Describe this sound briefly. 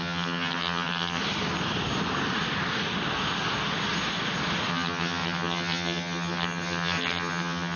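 Police helicopter running on the ground with its turbine engine and main rotor turning: a steady, unchanging rotor and engine noise with a thin high turbine whine over it.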